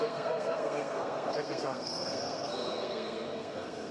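Basketball game sounds in a large sports hall: a steady murmur of players' and spectators' voices, with several short, high sneaker squeaks on the court floor.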